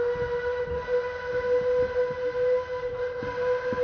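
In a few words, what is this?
steam whistle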